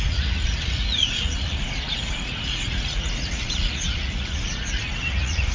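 Flock of common starlings calling: many short overlapping chirps and whistles, with a steady low rumble underneath.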